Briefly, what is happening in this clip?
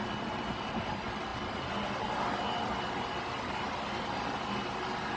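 Steady, loud drone of a ship's auxiliary machinery room: electric-motor-driven pumps and other plant running together, with several steady tones over a dense hum.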